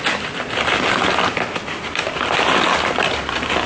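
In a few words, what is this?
chip bag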